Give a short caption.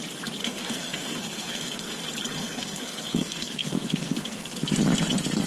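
Water pouring from a pipe into a small pond, a steady trickling splash.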